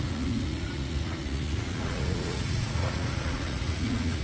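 CNC laser cutting machine running a cutting pass through 18 mm plywood, one of several passes at 40% power and 1000 mm per minute: a steady airy hiss over a low hum.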